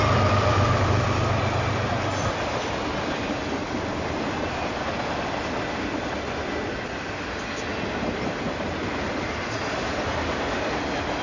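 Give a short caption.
Long freight train rolling past, steel wheels running and clacking on the rails.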